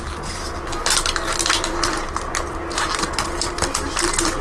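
Wrapper of a 2018 Upper Deck Goodwin Champions trading-card pack being torn open and crinkled by hand: a faint run of irregular crackles and rustles.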